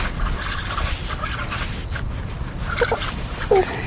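Water splashing and sloshing, with two short pitched cries about three seconds in.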